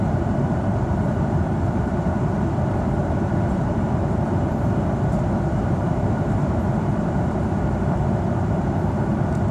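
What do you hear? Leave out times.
Steady cabin noise inside a Boeing 737-800 in flight: the CFM56-7B turbofans and the airflow over the fuselage making an even rushing noise with a faint steady whine, the aircraft low on its descent toward landing.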